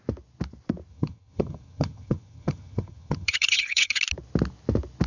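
A run of short, soft knocks, about two to three a second and unevenly spaced, with a brief high rattling hiss a little past the middle.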